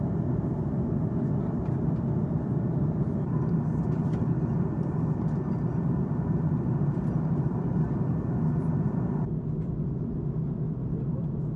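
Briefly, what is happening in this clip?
Airbus A330-300 cabin noise in flight: a steady, loud, low roar of engines and airflow.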